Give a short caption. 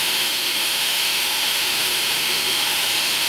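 Homemade belt grinder running under load, its abrasive belt grinding metal with a dense, even hiss over the steady hum of its electric motor.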